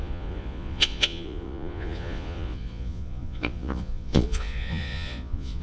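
A few sharp clicks and knocks from engine parts being handled, over a low steady hum; two clicks come close together about half a second in, and softer knocks follow near the end.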